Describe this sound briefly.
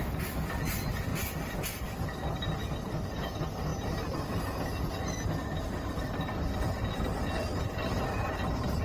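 The 150 Case steam traction engine running under heavy load as it pulls a 44-bottom plow.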